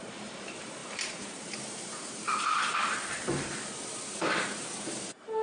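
Pancake batter sizzling quietly in a nonstick multi-well pancake pan, with a few clinks of the metal batter scoop against the bowl and pan about 1, 2.5 and 4.2 seconds in. Near the end the sizzle cuts off suddenly and a held pitched sound begins.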